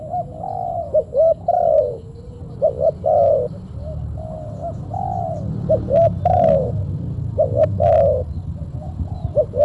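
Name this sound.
dove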